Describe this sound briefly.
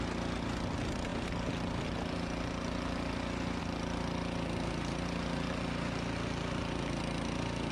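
Two-stage gas snowblower engine running steadily at working speed while the machine clears deep snow, with the auger churning and the chute throwing snow.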